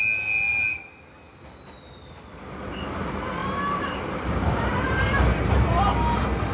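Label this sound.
train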